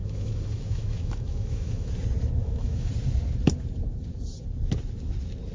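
Steady low rumble of a SsangYong Rexton Sports Khan pickup's diesel engine and tyres, heard inside the cab as it drives slowly on an unpaved gravel road. Two sharp clicks come a little past halfway, about a second apart.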